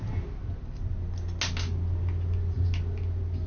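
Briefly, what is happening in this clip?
Small clicks and taps of a screwdriver and plastic mains plug being handled while the plug's terminal screws are worked.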